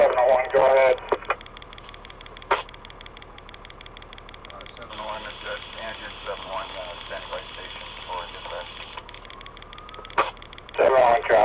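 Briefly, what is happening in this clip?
Two-way radio chatter in short, tinny bursts with clicks between them.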